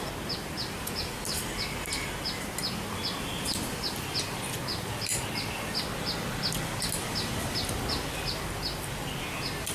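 A small bird's high chirp repeated evenly, about four times a second, over a steady low outdoor rumble. A few light clicks of a spoon against a ceramic pot come through, the sharpest about four and a half seconds in.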